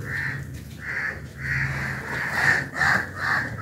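A crow cawing over and over: about ten short calls, coming closer together in the second half.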